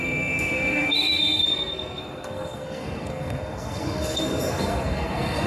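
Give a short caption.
Referee's whistle in a gym during a basketball game.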